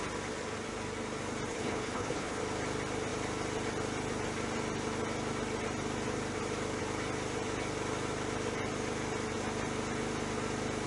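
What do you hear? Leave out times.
Abrasive blast cabinet gun hissing steadily as it sprays blast media onto the steel side plates of a metal shear, stripping blue paint and rust down to bare metal.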